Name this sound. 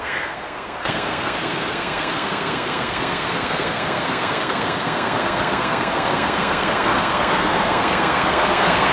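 water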